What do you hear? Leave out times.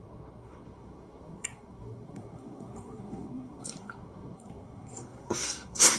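Mouth sounds of biting, chewing and sucking on a raw lemon wedge, mostly faint.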